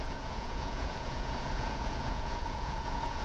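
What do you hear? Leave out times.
EN57AKM electric multiple unit running along the line, heard from inside the carriage: a steady rolling rumble with a high whine whose pitch creeps slowly upward.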